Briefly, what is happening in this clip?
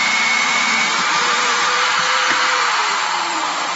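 Bench drill press running steadily as it bores a hole through a high-pressure laminate (HPL) panel, with a whine that holds its pitch.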